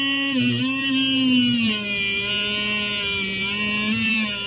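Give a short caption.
Electric die grinder running at speed with a steady whine, its abrasive wheel grinding a helical slot into a rusty steel tube, with a constant high hiss.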